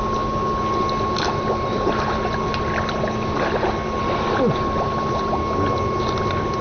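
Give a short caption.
Battery-powered electrofishing unit giving a steady high whine, one unchanging tone, while a man wades through a muddy pond with occasional splashes.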